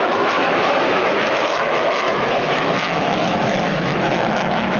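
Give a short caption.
Lockheed Martin F-35 fighter jet's single Pratt & Whitney F135 engine, a loud, steady jet roar as the aircraft makes a hard banking turn overhead, pulling vapour off its wingtips.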